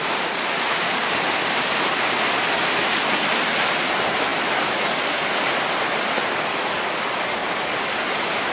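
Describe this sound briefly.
Ocean surf breaking and washing over lava rocks: a steady hiss of churning water that swells gently.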